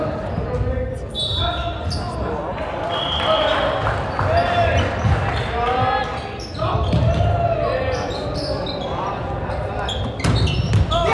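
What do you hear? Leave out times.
Volleyball rally in a gymnasium: sharp hits of the ball.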